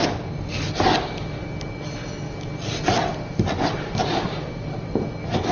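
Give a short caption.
Kitchen knife slicing tomatoes and knocking on a plastic cutting board.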